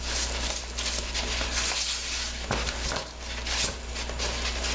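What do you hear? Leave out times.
A spoon stirring and beating thick flour batter in a plastic bowl, with continuous scraping and clicking against the bowl's sides.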